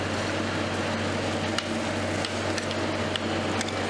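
Metal spatulas scraping and tapping on a chilled stainless-steel roll ice cream pan as a freezing fruit-and-milk mix is spread into a sheet, with a few sharp clicks from the blade edges. Under it runs a steady machine hum from the freezing unit.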